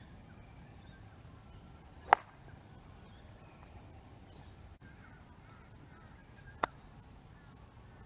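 Two golf shots, each a single sharp click of the club head striking the ball: a loud one a little under two and a half seconds in and a quieter one about four and a half seconds later. Faint bird calls in between.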